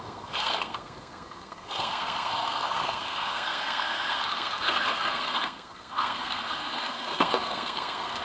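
1:9 scale radio-controlled Abrams tank's electric drive motors and gearboxes whirring as it drives: a short burst about half a second in, then running steadily, a brief stop a little past halfway, and running again.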